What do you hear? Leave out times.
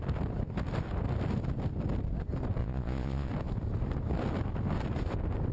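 Wind buffeting the microphone: a loud, steady low rumble with no letup.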